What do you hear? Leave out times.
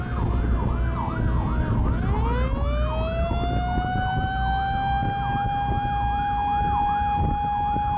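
Fire truck sirens sounding while the truck drives.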